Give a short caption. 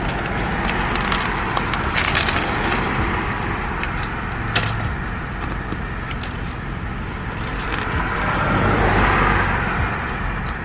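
Eating a crusty baguette banh mi: the crust crackles in short sharp crunches as it is bitten and chewed, over a steady low rumble.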